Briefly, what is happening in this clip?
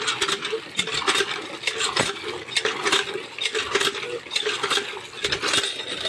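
Rusty iron hand pump being worked, its handle linkage clanking and creaking while water gushes and splashes into a metal bucket.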